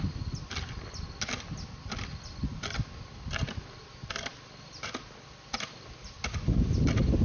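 A series of sharp knocks or chopping strokes, about one or two a second, with bursts of rustling near the start and again near the end, over a faint steady high tone.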